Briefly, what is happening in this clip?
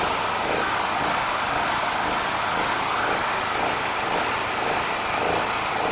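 Jiangdong JF200 generator's small single-cylinder gasoline engine running steadily while its carburetor is tuned after a no-start repair.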